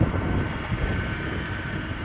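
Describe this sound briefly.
Boeing 747's four jet engines running at taxi power: a low rumble that swells and fades, with a faint steady high whine over it.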